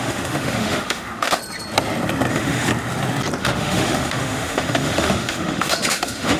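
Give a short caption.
Skateboard riding a quarter-pipe ramp.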